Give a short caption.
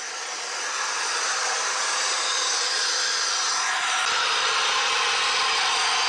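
Supercharged Honda DOHC VTEC four-cylinder idling, heard up close in the open engine bay.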